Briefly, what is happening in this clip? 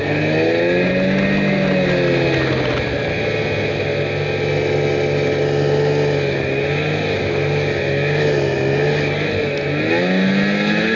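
Snowmobile engine running while being ridden, heard from the rider's helmet.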